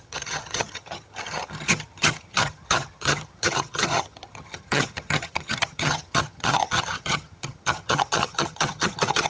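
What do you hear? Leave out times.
Hand ice scraper on a snow brush scraping a glaze of frozen ice off a car's side window and windshield glass.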